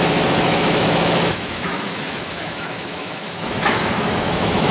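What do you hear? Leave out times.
Production-line conveyor machinery running: a steady hum over a hiss.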